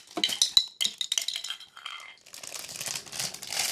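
Hard plastic Lego Duplo pieces clicking and clattering against each other and a tile floor, a quick run of sharp clinks over the first two seconds, then a steady rustling.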